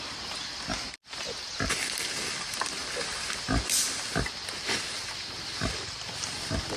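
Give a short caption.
Wild boar sow grunting now and then at her piglets' nest, with dry branches and leaf litter crackling and rustling as brush is handled.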